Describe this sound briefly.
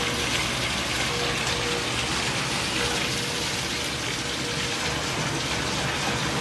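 Steady splashing of a pool water feature: a sheet of water spilling from a low stone wall into a swimming pool.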